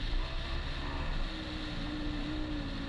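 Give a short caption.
A motocross bike's engine heard from on board the bike, revving up and down again and again as the rider works the throttle and gears, with a few brief drops where the throttle is shut off.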